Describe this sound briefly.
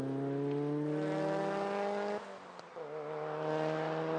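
Mitsubishi Lancer Evolution VIII rally car's turbocharged four-cylinder engine at full throttle, its pitch climbing through each gear and dropping back at every upshift, several times over.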